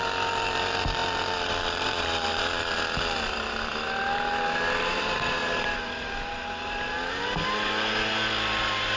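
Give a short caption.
Lawn mower engine running steadily.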